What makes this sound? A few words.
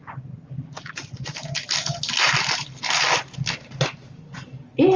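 card pack wrapper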